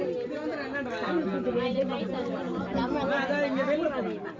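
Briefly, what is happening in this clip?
Several people talking over one another in overlapping chatter.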